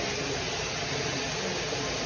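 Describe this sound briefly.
Bathroom faucet running a steady stream of water into a sink full of clothes.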